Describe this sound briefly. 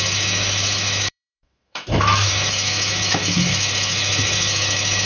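Table-mounted circular saw running at speed with a steady low hum and high hiss as red onions are dropped onto the spinning blade and cut apart.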